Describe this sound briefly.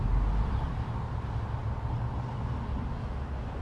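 Diesel engine of a loaded Mack CL700 log truck running at low speed as the truck and its pole trailer of logs roll past.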